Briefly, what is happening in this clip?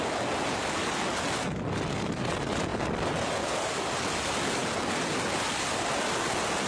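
Bura, the katabatic north-easterly wind of the Adriatic coast, blowing at storm strength straight into the microphone: a loud, continuous rush of wind noise with buffeting.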